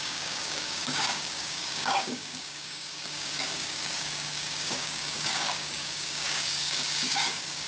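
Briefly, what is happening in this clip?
Pork and liver with green chilies sizzling steadily in a frying pan.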